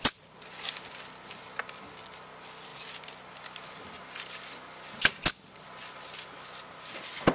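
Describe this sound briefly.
Pneumatic nail gun firing sharp shots as cedar shingles are nailed to a wooden wall.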